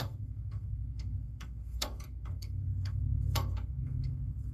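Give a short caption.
Hand tools clicking and tapping on engine parts, in scattered irregular clicks over a low steady rumble.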